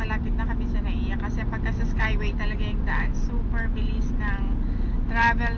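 Steady low road and engine rumble inside a moving car's cabin, with a person talking over it. A brief click right at the start.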